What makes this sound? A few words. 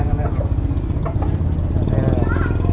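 engine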